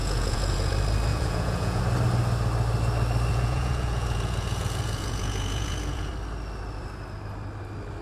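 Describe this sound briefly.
Vintage Scania 140 truck's diesel engine pulling a heavy low-loader trailer, with a high whistle that rises and falls with the revs.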